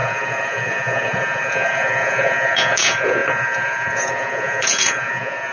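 A few sharp clinks of hard objects being handled, in two short clusters about three seconds in and again near the end, over a steady machine-like hum.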